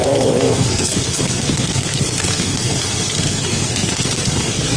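Log fire crackling in a fireplace: a soft steady hiss with many small sharp pops and snaps scattered through it.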